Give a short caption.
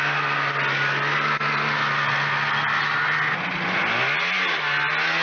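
Snowmobile engine running at a steady pitch.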